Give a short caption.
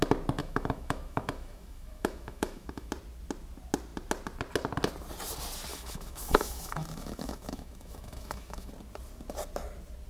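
Fingernails tapping and scratching on a cardboard product box as it is turned over in the hands, a dense run of light clicks.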